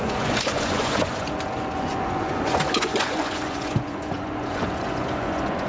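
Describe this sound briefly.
A hooked redfish thrashing and splashing at the surface beside a small boat as it is brought to hand.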